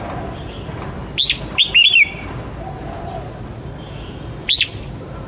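Red-whiskered bulbul singing: a quick phrase of four or five loud, clear notes about one and a half seconds in, then a single note about four and a half seconds in.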